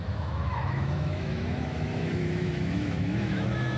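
Dirt-track race cars' engines running loud as the pack circles a clay oval. Their pitch rises and falls as the cars throttle through the turns.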